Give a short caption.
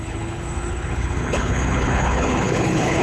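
A Greater Anglia Class 755 bi-mode train pulls away under diesel power as its carriages pass close by, running with a low rumble and a steady engine note, and thin high whines from the wheels and running gear.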